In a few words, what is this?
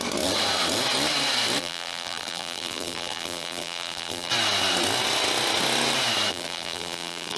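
chainsaw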